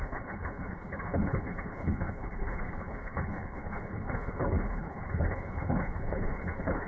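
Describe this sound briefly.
Small indoor firework fountains burning and throwing sparks, with irregular crackles and pops throughout.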